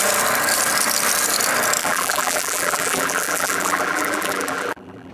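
Ameri-Shred MJ-21001 twin-shaft shredder's cutters chewing through a chunk of wood, a loud, dense crackling and grinding full of sharp cracks. Near the end it drops suddenly to a much quieter steady hum.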